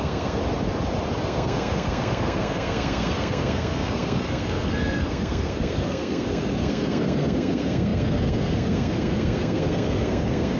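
Surf breaking over a rocky shore, a steady rush of waves with wind buffeting the microphone, swelling a little about seven and a half seconds in. A brief faint chirp sounds once about four and a half seconds in.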